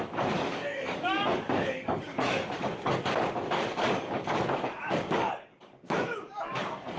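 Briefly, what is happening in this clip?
Crowd voices and shouting at ringside, broken by thuds of wrestlers' bodies hitting the wrestling ring mat.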